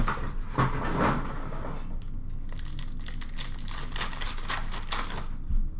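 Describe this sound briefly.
Hockey card packs being torn open, their wrappers crinkling, among irregular clicks and rustles of the cardboard retail box and cards being handled.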